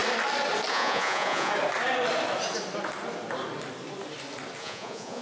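Table tennis ball clicking off the bats and table in a rally, with voices in the hall. The clicks thin out to a few scattered ones about two and a half seconds in, as the point ends.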